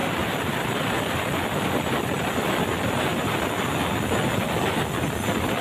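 Sawmill band saw ripping red meranti timber: a steady, dense noise of the running blade and motor with no let-up.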